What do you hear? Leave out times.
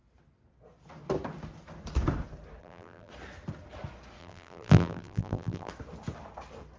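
American bully dogs making noise close to the microphone, with several sharp knocks.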